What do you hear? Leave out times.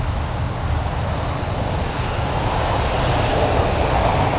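Steady outdoor background noise with a low rumble.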